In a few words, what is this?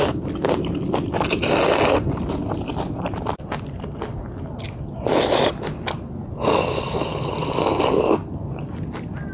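noodle slurping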